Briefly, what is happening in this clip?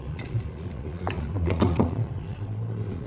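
Hand screwdriver turning a screw into a plastic cover.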